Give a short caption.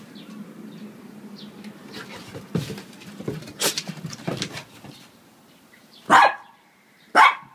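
Dog barking.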